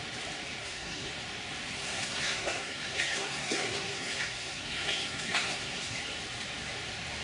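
Stream water running steadily, with a series of short splashes about halfway through as a large trout moves and thrashes in the shallow water.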